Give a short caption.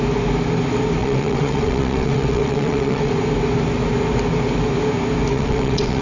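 Steady mechanical hum of a running household machine, with a few faint light clicks.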